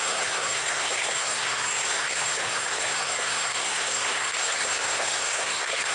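Water running steadily through a small ditch, an even rushing with small splashy ticks.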